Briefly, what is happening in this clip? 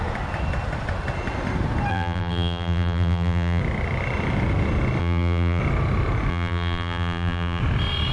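Motorcycle engine and road rumble heard from the bike itself while riding through town traffic, with short horn toots and beeps from surrounding vehicles scattered throughout.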